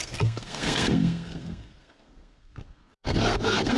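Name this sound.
hand saw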